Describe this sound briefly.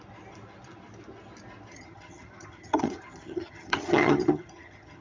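Small spoon clinking and scraping against a hot non-stick appe pan as semolina batter is spooned into its cavities.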